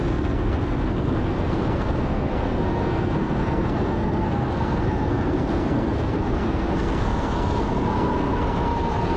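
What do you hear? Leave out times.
Sodi SR5 rental kart's engine running hard under racing throttle, heard from on board, its pitch drifting slowly up and down through the corners over a heavy, steady low rumble.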